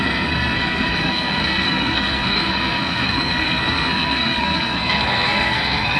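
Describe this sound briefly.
Propane torch (a MAP-gas torch head burning propane) running with a steady hiss and a few faint held whistling tones, as it heats an aluminum part so that the brazing rod melts and flows.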